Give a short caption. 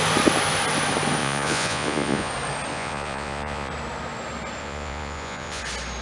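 Amtrak California passenger train with a Caltrans F59PHI diesel locomotive pulling away, its rumble and wheel noise fading steadily as it recedes.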